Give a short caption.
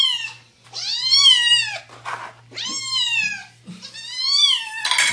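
Kitten meowing repeatedly.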